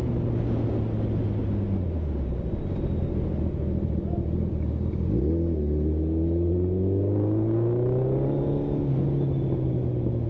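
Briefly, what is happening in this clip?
Superbike engine under way, its pitch rising and falling as the throttle opens and closes.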